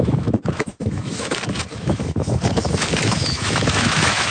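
Cardboard shipping box being pulled open and crumpled brown packing paper rustling and crackling as hands dig through it, growing denser in the second half.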